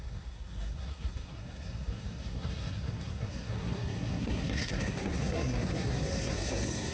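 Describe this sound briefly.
A steam-hauled train of coaches passes close by, the wheels clattering over rail joints.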